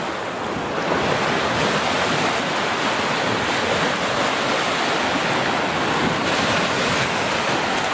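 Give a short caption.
Small ocean waves breaking and washing up the sand as white foam: a steady rushing surf.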